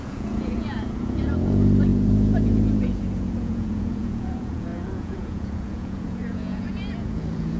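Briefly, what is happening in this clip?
Low, steady engine hum of a motor vehicle.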